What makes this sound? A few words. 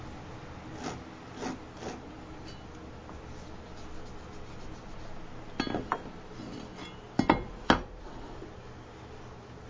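circular saw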